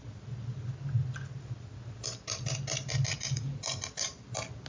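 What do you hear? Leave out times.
A ruling pen scratches across paper in short strokes.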